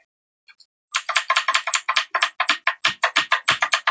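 Computer keyboard key pressed over and over in quick succession, about seven presses a second, starting about a second in: the Tab key being tapped to move the cursor along.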